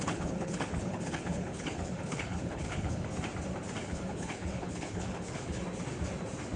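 FD-1080x640 roll-fed flatbed die-cutting and creasing machine with hole stripping, running: a steady mechanical hum and clatter with rapid, regularly repeating clicks.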